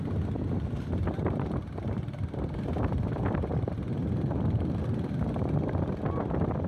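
Vehicle engine running with heavy wind buffeting on the microphone, recorded from a vehicle moving ahead of a racing bullock cart.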